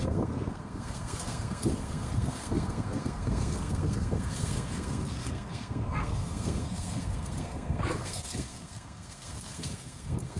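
Jack Russell terrier hanging by its teeth from a palm frond and swinging, with two short rising whines about five and a half and seven and a half seconds in, over steady low rumbling noise.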